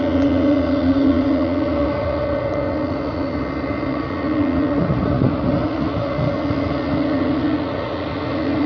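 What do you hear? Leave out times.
Boeing 777 twin-engine jet airliner taxiing, its turbofan engines at low power giving a steady whine over a low hum.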